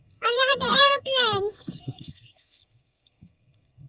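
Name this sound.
voice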